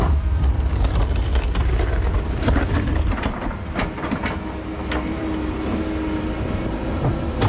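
Komatsu excavator running under load, its diesel engine rumbling while the steel bucket scrapes and scoops snow, with scattered knocks and scrapes of the bucket.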